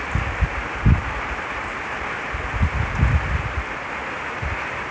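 Steady rain falling on a wet, puddled street. A few brief low thumps occur, about a second in and again around three seconds in.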